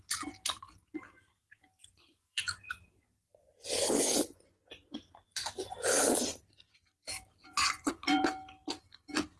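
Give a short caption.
Close-up eating sounds of a person eating black noodles.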